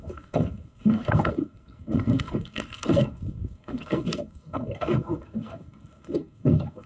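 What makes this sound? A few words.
boat hull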